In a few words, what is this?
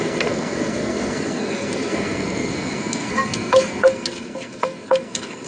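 mortar and pestle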